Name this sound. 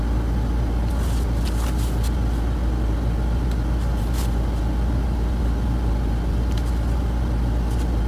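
background rumble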